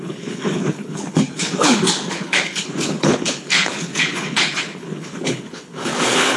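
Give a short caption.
Clattering and knocking of objects being handled and shifted about, with short bursts of rustling and scraping.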